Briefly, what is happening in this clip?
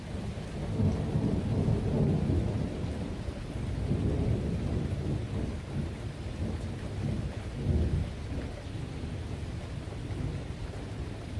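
Thunderstorm: steady rain falling.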